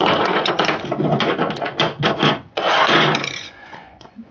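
Small sharp scissors snipping through the thin aluminium wall of a drink can, the metal crackling and crinkling with each cut, in a rapid irregular run of clicks. A longer crinkling rustle follows about two and a half seconds in, lasting under a second.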